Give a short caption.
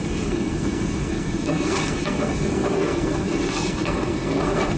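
A long metal spatula stirring and scraping through a large aluminium pot of thick curry masala, which is sizzling as it fries.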